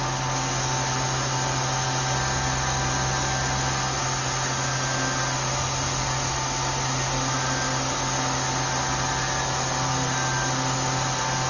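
Tormach CNC mill running a half-inch chamfer mill along the outside edge of an aluminium part, taking a light 10 thou chamfer cut under coolant. It is a steady, even hum under a constant hiss.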